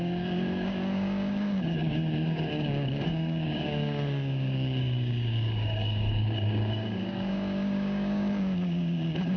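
Onboard sound of an Australian F4 single-seater's Ford 1.6-litre turbocharged four-cylinder engine. The revs climb for about two seconds, drop, then fall away slowly for several seconds as the car slows; they rise briefly again and drop in steps near the end. A steady high whine runs over the engine.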